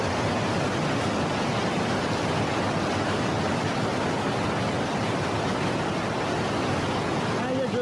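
Fast, muddy mountain river rushing over rocks: a loud, steady rush of water.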